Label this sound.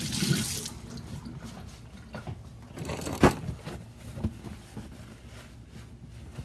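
water tap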